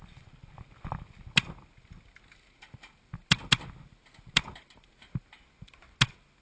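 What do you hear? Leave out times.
Paintball markers firing.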